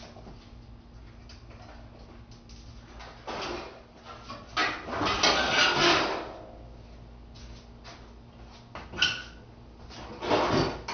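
Car front-end body panels being pulled off and handled, with irregular rattling, scraping and clattering, loudest in spells about halfway through and again near the end. The panels are held on with Cleco sheet-metal fasteners.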